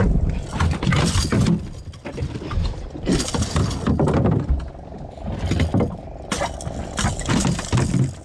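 Irregular knocks and thuds against a fibreglass boat's deck and hull as freshly landed kingfish are handled.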